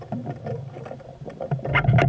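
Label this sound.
underwater water noise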